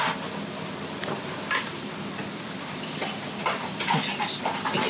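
One sharp click, then scattered light taps and clicks as a hot glue gun and foam planet models are handled and pressed down onto a cardboard board.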